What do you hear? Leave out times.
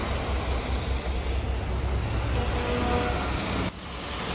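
Heavy truck diesel engines rumbling low and steady.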